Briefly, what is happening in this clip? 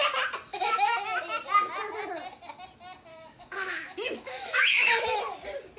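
Young children laughing in several loud bursts during a play game, more than one voice at once.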